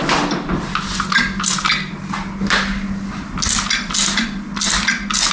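Hand-held plastic trigger spray bottle squirted again and again at a fly: a quick series of about a dozen short hissing sprays.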